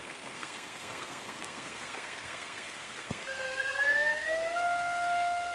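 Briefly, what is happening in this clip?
Steady heavy rain.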